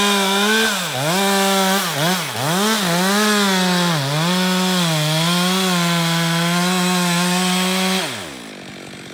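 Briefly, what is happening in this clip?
Two-stroke chainsaw cutting into a beech trunk at full throttle, its pitch dipping as it loads.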